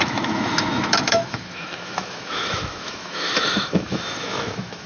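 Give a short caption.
Keys jangling and clicking on the ring hanging from the ignition of a 1982 Mercedes-Benz W123 230E as the key is worked, with scattered small clicks and rattles.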